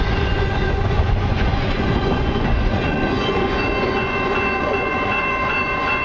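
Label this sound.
freight train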